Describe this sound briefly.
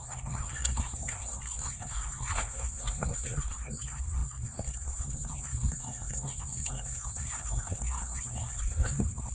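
Water splashing and sloshing in irregular bursts as two common snapping turtles wrestle in a shallow pond, over a steady high-pitched drone of insects.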